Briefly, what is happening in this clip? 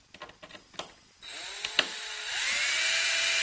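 Cordless drill-driver driving a screw through a wooden trim strip overhead. It gives a few short whirring bursts that rise in pitch as the motor spins up.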